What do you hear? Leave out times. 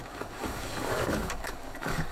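Camping gear being handled in a van: scattered knocks, thunks and rustling.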